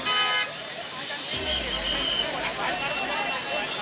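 A short vehicle horn toot about a third of a second in, over a crowd talking, followed about a second later by a low rumble.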